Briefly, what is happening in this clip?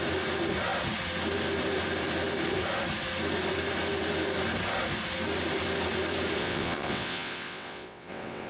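CNC-converted South Bend SB1001 lathe running a multi-pass threading cycle: steady spindle and motor hum.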